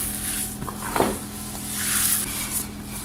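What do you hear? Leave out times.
Bare hands kneading a mixture of bulgur and raw minced meat against a dimpled stainless steel tray: repeated soft squishing and rubbing strokes with a few sharper slaps, over a low steady hum.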